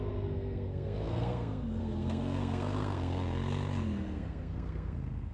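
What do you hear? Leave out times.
Turbocharged Polaris RZR side-by-side engine, heard from the cockpit, revving up and down as it drives across a dirt hillside.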